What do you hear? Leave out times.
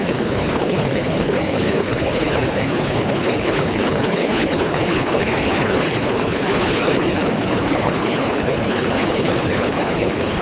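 Steady rush of wind on the microphone of a camera fixed to the wing of an Airborne XT Tundra microlight trike in flight, mixed with the constant drone of its engine and pusher propeller, unchanging throughout.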